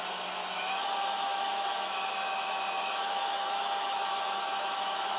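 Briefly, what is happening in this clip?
Electric CNC spindle motor, driven by a Bosch Rexroth EFC 5610 VFD, running at about 8,000 to 13,600 rpm.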